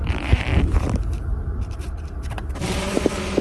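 Small quadcopter drone's propellers buzzing as it is launched from the hand and climbs away, over a low rumble.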